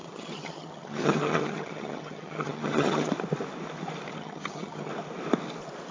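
Shallow river water rushing and lapping close to the microphone, with wind on the microphone and a few louder splashes and knocks.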